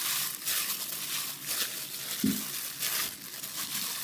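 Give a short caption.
Gloved hands squeezing and pressing a crumbly flour-and-water dough in a glass bowl: an irregular crinkling, squishing rustle that comes and goes.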